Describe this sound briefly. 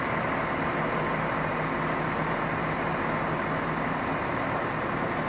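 Underfloor MTU six-cylinder diesel engine of a ScotRail Class 170 Turbostar unit running steadily at idle while the train stands, with a steady whine above the engine note.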